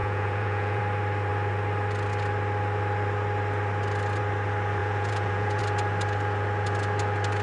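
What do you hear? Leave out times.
Engine of a Blériot XI-type early monoplane running steadily on the ground at low power, with irregular sharp crackles over it.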